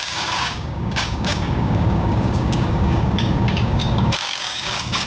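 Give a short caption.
Cordless drill/driver running in several long runs, spinning out the bolts that hold the clutch pressure plate to the BMW M20 engine's flywheel, with short breaks where the sound changes to a higher hiss.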